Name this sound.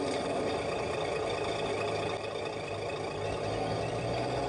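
RC truck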